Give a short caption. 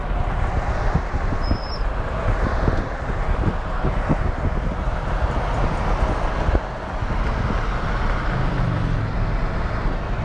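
Car driving, heard from inside the cabin: a steady low rumble of engine and tyres on the road.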